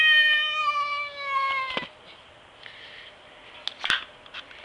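A cat yowling: one long drawn-out call held for about two seconds and sagging slightly in pitch, then a second yowl starting near the end, with a few sharp clicks in between. It is the howling of a cat squaring up to a rival cat.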